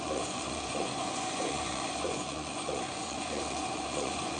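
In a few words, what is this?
wood lathe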